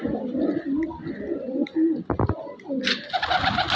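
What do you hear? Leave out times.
Fancy pigeons cooing in low, wavering calls.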